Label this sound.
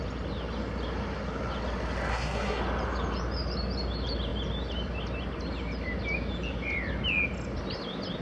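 birds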